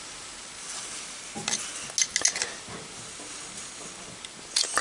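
Sharp metallic clicks and taps of a 10 mm wrench working the nut on a starter motor's terminal bolt: a quick cluster about two seconds in and a few more near the end.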